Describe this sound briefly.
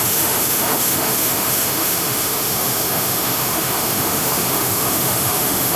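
Compressed-air paint spray gun hissing steadily as it sprays paint.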